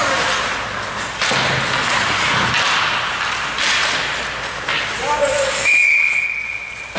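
Ice hockey play: skates, sticks and puck knocking against the noisy rink background, then about six seconds in a referee's whistle blows one steady blast lasting about a second, signalling a stoppage of play after a scramble at the net.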